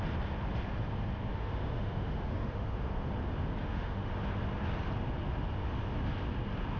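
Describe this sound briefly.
Steady noise of a motorcycle ride through city traffic.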